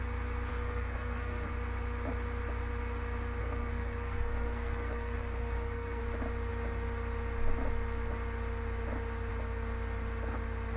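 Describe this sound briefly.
Steady electrical hum.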